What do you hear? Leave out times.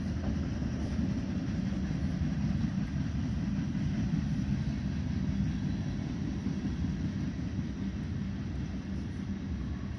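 Freight train of tank cars rolling past, a steady rumble of steel wheels on rail.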